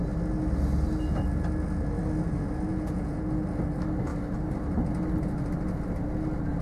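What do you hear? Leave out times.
Steady rumble and hum of a diesel passenger train running, heard from inside the carriage.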